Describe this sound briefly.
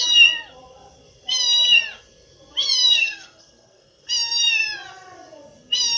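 A tabby cat meowing over and over.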